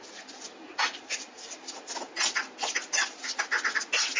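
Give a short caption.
A metal fork mashing ripe bananas on a ceramic plate.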